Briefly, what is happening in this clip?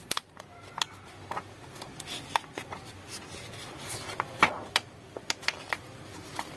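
A thin plastic card scraping, rubbing and clicking against the glass back cover of a Samsung Galaxy A5 (2016) as it is worked around the cover's edge. The clicks and scrapes are small and irregular and come all the way through, mixed with the rustle of handling.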